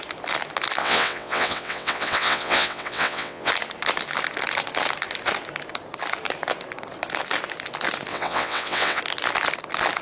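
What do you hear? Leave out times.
Clear plastic packaging bag crinkling continuously as a strawberry squishy toy is squeezed inside it, with dense, irregular crackling throughout.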